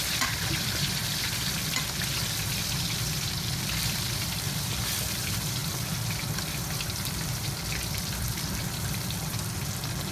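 Flour-coated, shell-on lobster pieces sizzling as they deep fry in hot oil in a stainless steel wok, the sizzle slowly getting quieter. Two sharp clicks of metal tongs against the wok come about a second and one and a half seconds in.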